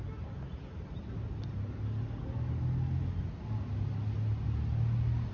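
Steady hiss of rain, with the low rumble of a passing road vehicle swelling for a few seconds in the middle and fading again.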